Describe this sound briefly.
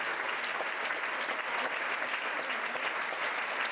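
Theatre audience applauding at a curtain call: a dense, even clapping that holds steady without letting up.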